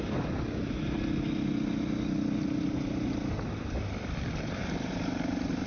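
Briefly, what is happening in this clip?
Enduro dirt bike engine running under load.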